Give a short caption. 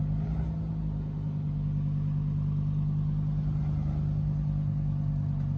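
Lamborghini Huracán's V10 engine idling with a steady low drone as the car creeps along at walking pace.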